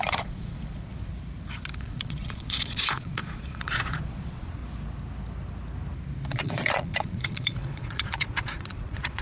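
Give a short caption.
Velcro on plastic toy fruits and vegetables ripping apart as they are cut with a toy knife: a scatter of short tearing rips at irregular intervals, with light handling of the plastic pieces in between.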